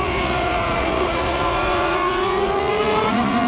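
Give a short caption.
Ferrari 333 SP's 4.0-litre V12 at race pace, heard from the cockpit.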